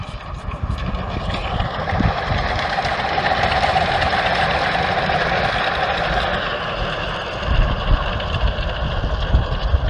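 Two miniature-railway steam locomotives double-heading a train past, their running noise swelling to a peak about four seconds in and then easing as the train moves away. Wind buffets the microphone over the last few seconds.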